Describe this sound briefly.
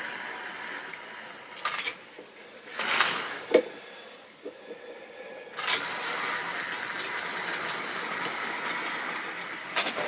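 Tri-ang model railway trains running on the layout's track: a steady rushing hiss of the wheels and motors with scattered small clicks and rattles as the stock passes over the rail joints and points.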